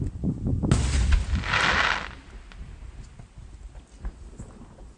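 Aerial firework shells bursting: low rumbling pops, a sharp bang about a second in, then a brief hissing crackle. After that it goes quieter, with scattered faint pops.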